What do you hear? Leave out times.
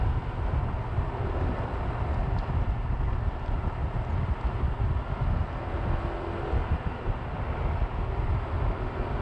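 Steady wind rumble buffeting the microphone of a moving action camera on an open road.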